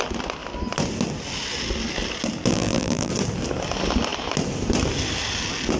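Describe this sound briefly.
Aerial fireworks display.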